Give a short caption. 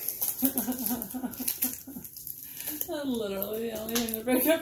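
Plastic snack wrappers crinkling and rustling in short crackles as a packet is handled.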